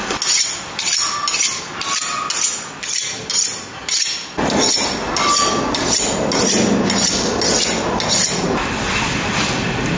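Repeated strokes of a metal kitchen utensil, about two a second, which stop near the end. A steady low rumble sets in about halfway through.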